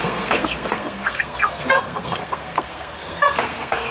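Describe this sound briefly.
A flock of young Dong Tao chickens clucking softly while pecking at grain.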